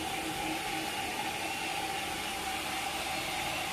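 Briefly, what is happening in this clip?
A handheld hair dryer running steadily: a constant rush of blown air with a steady motor whine.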